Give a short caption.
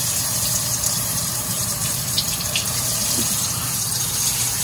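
Kitchen faucet running steadily into a stainless steel sink, with a trout being rinsed by hand under the stream.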